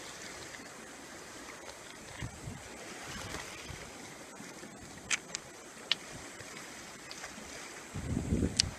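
Steady wash of the sea with wind on the microphone, broken by a few sharp clicks in the middle and a short burst of low wind rumble near the end.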